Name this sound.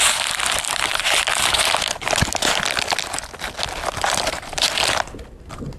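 paper wrapper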